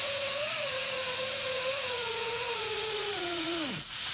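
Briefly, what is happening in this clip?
Powered belt file grinding the aluminium crankcase of an engine. Its motor whine sags in pitch during each pass as it is leant into the metal.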